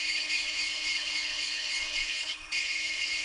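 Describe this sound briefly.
Dremel rotary tool running at high speed with a round burr bit, grinding to key the surface of a broken cylinder-head lug.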